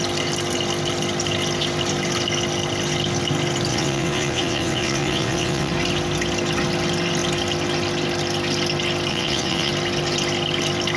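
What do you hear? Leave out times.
Aquarium pump humming steadily, with a continuous bubbling of air rising through the tank water.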